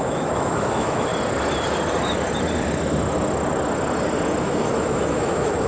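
Distant Boeing 767-300ER jet airliner on landing approach: a steady, even engine rumble. A thin high steady tone and a few faint chirps sit over it.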